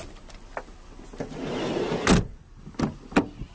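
The sliding side door of a 2000 Chevrolet Venture minivan rolling along its track for about a second and shutting with a heavy thump about two seconds in. A couple of sharp knocks from the door hardware follow.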